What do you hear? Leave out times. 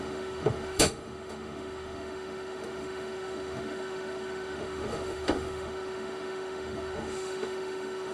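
Welding a steel exhaust baffle seam by fusing the joint with a little filler rod: a steady electrical hum, broken by a few sharp clicks and taps.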